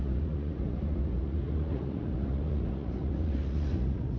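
Steady deep rumble of a metro train in the station below, with a burst of hiss starting near the end.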